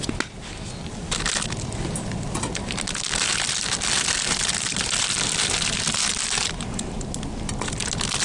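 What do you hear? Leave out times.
Campfire cooking: the fire crackles and hisses under a pan, with a few sharp clicks and knocks of cooking gear.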